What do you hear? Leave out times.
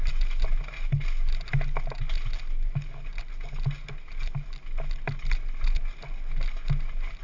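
Downhill mountain bike rattling and knocking over roots and rocks at speed, with wind rumbling on the microphone.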